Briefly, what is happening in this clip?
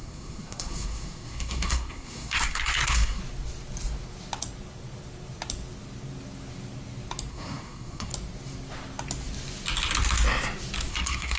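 Computer keyboard typing: keys clicking in quick, irregular runs, fairly quiet.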